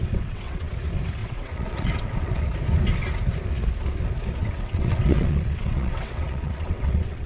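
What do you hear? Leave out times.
Wind buffeting the microphone while on the move.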